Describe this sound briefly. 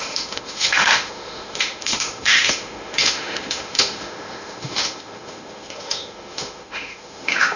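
Frying pan sizzling, with a couple of knocks of pan and plate.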